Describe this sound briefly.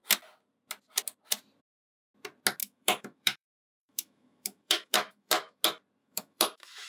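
Small neodymium magnet balls clicking sharply together as they are snapped into place one after another. The clicks come in quick runs broken by short silent gaps.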